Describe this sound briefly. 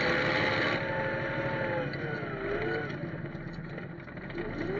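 Same Frutteto 80 tractor's diesel engine running steadily under load while it pulls a spring-tine cultivator through the soil.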